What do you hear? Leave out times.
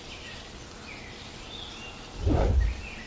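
Woodland ambience: many small birds chirping and calling over a faint steady hiss.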